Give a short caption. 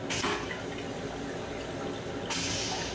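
Stainless steel railcar toilet just after a flush: rinse water swirls and drains from the bowl over a steady background hum.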